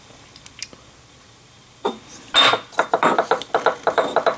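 About two seconds of near silence, then a sharp metallic clink, followed by quick, even scraping strokes that speed up. The strokes are carbon being rubbed off the crown of an aluminium stroker piston to bare its stamped part number.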